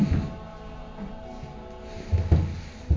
Unnamed Road, Dorchester, UK - Formal Tea Meditation Pt1
A formal tea meditation hosted by Brothers Phap Xa who facilitates and Phap Lich who prepares the tea. Guests are invited into the meditation hall with the sound of the bell, they enter in single file and bow to the two hosts. Phap Xa welcomes the guests and the ceremony begins with a short period of sitting meditation marked by three sounds of the larger bell. (Sennheiser 8020s either side of a Jecklin Disk on SD MixPre6)
1 October 2017, 10:30